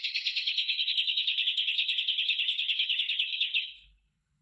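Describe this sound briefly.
Kapas tembak songbird singing its rapid buzzy trill.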